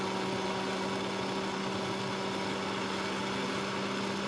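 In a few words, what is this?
electric motor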